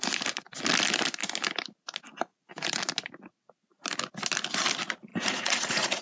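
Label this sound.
plastic bag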